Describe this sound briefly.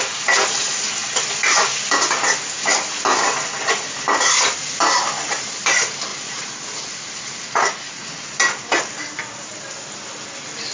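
Green peas and spices frying in oil in a black kadai, sizzling steadily while a spatula stirs and scrapes against the pan.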